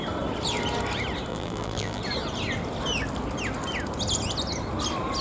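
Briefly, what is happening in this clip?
Birds chirping and calling faintly: many short chirps throughout, with a few longer warbling calls, over a steady low rumble of outdoor background noise.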